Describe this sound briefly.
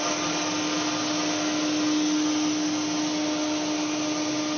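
Steady hum of running workshop machinery: one constant droning tone over a hiss.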